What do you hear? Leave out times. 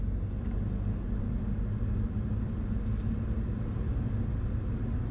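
Car driving, heard from inside the cabin: a steady low rumble of engine and tyres.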